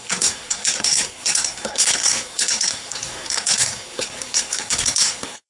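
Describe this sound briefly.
K'nex ball machine running.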